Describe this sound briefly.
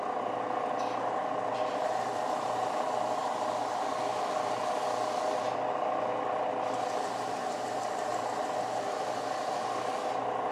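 Central Machinery 4-by-36-inch belt and disc sander running with a steady motor hum, its 120-grit belt grinding a wooden bench slat.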